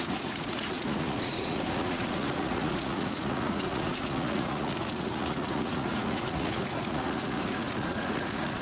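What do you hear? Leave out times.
Steady, even hiss of cooking on lit gas burners: oil sizzling in a cast-iron egg pan and a pot of water heating to the boil.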